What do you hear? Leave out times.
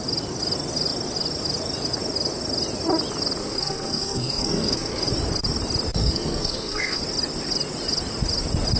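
Steady chorus of insects: a high, rapidly pulsing trill that runs on unbroken.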